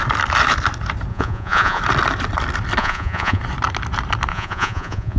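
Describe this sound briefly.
Crinkling of a hardware packet being handled and emptied, with small metal washers and a nut clinking onto concrete.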